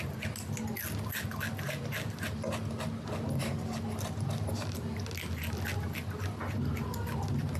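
A person biting and chewing Pringles potato crisps: a steady run of dry, crackly crunches.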